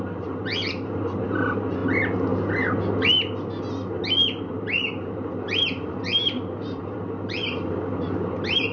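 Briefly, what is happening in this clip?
Cockatiel calling.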